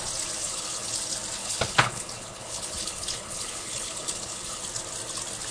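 Water running steadily from a kitchen tap into a sink as hands are washed of the oily marinade, with two brief knocks about one and a half seconds in.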